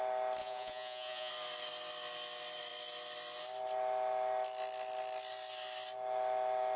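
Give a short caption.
Dremel Model 700 mini lathe's small motor running with a steady whine while a pointed chisel cuts into a small wooden spindle.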